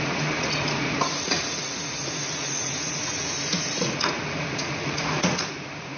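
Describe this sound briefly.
Automated bellows assembly machine running, a steady hum with small metallic clicks and clacks as parts move along its feed rail.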